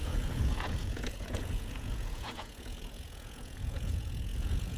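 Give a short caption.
Mountain bike ridden fast on dirt singletrack: a steady low rumble of tyres on the trail and air buffeting the handlebar-mounted microphone, with scattered clicks and rattles from the bike.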